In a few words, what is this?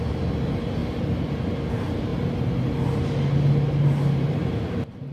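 machinery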